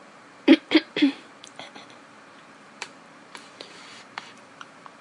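Three short, loud bursts of a girl's voice close to the microphone, about a quarter second apart, followed by scattered light clicks and taps.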